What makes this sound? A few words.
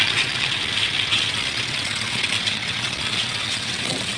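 tractor engine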